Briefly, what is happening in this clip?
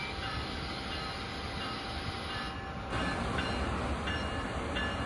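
Amtrak passenger train behind a Siemens ACS-64 electric locomotive rolling past.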